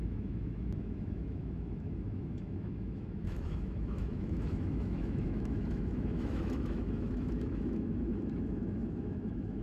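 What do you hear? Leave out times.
Jet airliner cabin noise heard from a window seat during the night descent: a steady, deep rumble of engines and airflow.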